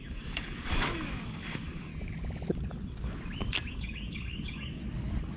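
Three short, sharp pops spread over a few seconds from a topwater popper lure twitched across still pond water, over a steady high insect drone.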